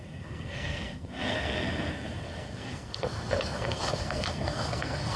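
Dog sniffing in the grass close by, with a scattering of light clicks.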